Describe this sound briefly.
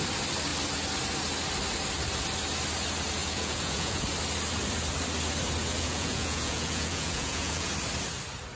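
LaserWash M5 touchless car wash spraying the car with high-pressure water jets from the overhead gantry's arm: a loud, steady hiss of water.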